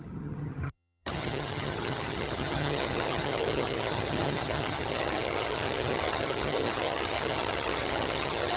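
Silver Cascade waterfall: a steady roar of water pouring down a rock face into a pool. It comes in loud after a brief cut-out about a second in; before that there is only a fainter hum.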